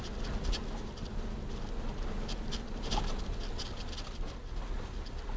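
Inside a moving truck's cab: a steady low rumble from the engine and the tyres on the road, with scattered light clicks and rattles.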